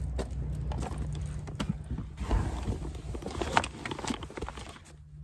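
Footsteps and a run of scattered knocks, rustles and taps as a person climbs into a car, with handheld-camera handling noise. The knocks are densest about halfway through.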